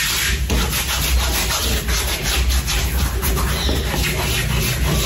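Hands applying pre-shave oil: palms rubbing together briefly at the start, then fingers and palms stroking and massaging the oil into beard stubble with repeated faint rubbing strokes.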